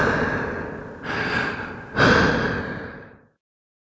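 A person's heavy, laboured breaths, three in a row, each swelling and fading, the last dying away, dramatising the inhalation of toxic smoke.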